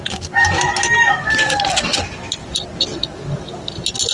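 A rooster crows once, starting about half a second in and lasting well over a second. In the second half, small sharp clicks and taps come from the metal parts of a gas igniter valve as they are fitted together; these clicks are the loudest sounds near the end.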